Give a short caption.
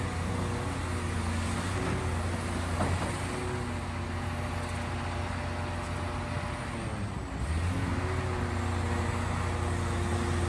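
Hitachi Zaxis 670 hydraulic excavator's diesel engine running steadily under working load as the machine digs and swings.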